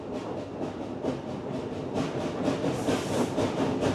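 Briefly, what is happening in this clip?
Narrow-gauge Porter steam locomotive No. 58 and its open passenger car rolling past close by, the wheels clattering over the rail joints. The sound grows steadily louder as the train comes alongside.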